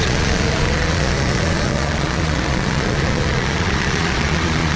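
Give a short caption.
Go-kart engine running hard, heard from the kart itself as it laps, with a few brief high-pitched squeals in the corners.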